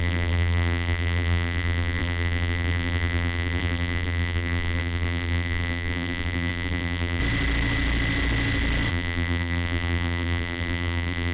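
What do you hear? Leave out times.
Radio-controlled model helicopter in flight, heard from a camera mounted on the helicopter itself: a loud, steady high whine from the motor and gears over a low, fluttering rotor beat.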